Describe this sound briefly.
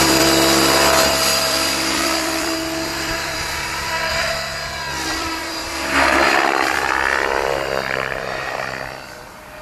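Electric RC helicopter spooling up.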